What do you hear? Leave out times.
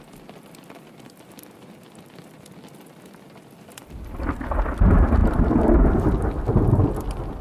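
Steady rain pattering on a window, with two rolls of thunder.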